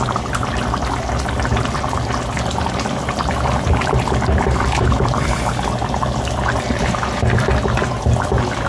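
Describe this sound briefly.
Pot of tomato chicken stew with potatoes bubbling on the stove while a ladle stirs it, scraping and knocking against the pot.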